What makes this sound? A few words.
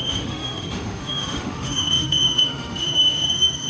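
freight train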